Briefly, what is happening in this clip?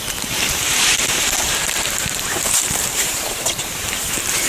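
Steady outdoor hiss with a few faint rustles and clicks scattered through it, from someone moving about on dry grass and fallen leaves.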